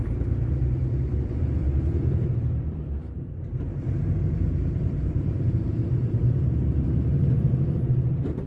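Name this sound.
truck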